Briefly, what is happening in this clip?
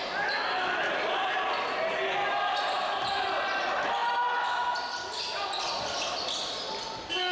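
Basketball game sounds echoing in an arena hall: a ball bouncing on the court and players' and spectators' voices.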